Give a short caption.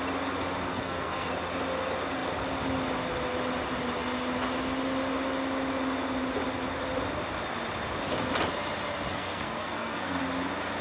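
Heavy Caterpillar earthmoving machinery working: a 390D excavator loading 773D dump trucks, their diesel engines and hydraulics running with a steady hum whose pitch shifts up and down.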